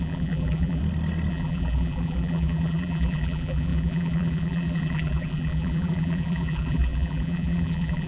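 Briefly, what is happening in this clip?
Mercury outboard motor running steadily at low speed, a constant low hum with no changes in pitch.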